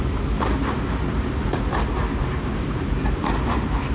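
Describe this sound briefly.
Tennis rally on a clay court.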